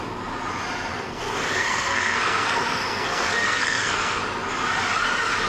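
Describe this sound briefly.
Baxter robot's arm joint motors whirring as the arms move, the pitch gliding up and down and the sound swelling and easing in waves.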